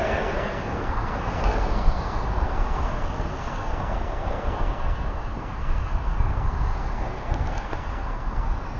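Steady road traffic from passing vehicles: an even low rumble and hiss that swells and eases a little.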